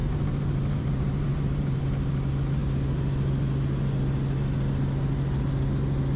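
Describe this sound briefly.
Robinson R44 Clipper helicopter's piston engine and rotors running, a loud steady drone with a strong low hum that does not change.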